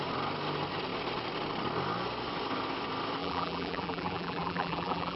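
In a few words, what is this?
car engine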